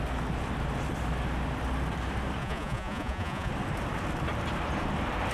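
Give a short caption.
Steady loud rushing background noise with a low hum, broken by a few light metallic clicks as a metal tool works chicken pieces on a wire barbecue grill rack.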